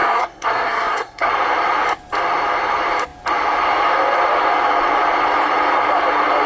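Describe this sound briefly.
AM CB radio reception from a President Jackson II's speaker: operators' voices under heavy static and noise.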